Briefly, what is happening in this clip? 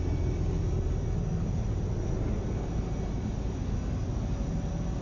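Steady mechanical drone of running machinery, mostly a low hum with a hiss above it, holding even without starting or stopping.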